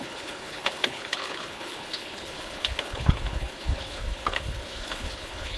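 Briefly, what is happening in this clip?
Scattered sharp clicks and ticks.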